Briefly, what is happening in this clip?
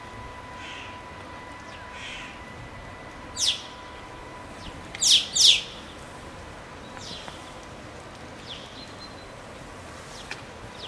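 A bird giving a string of short, high calls that slide steeply downward.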